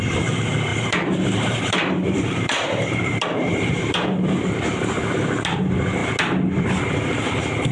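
Irregular sharp knocks, roughly one a second, over the steady drone of a running engine.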